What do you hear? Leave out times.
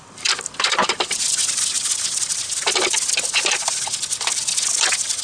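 Spice shaker shaken over a raw chicken.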